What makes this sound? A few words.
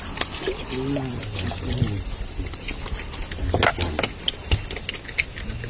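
fishing tackle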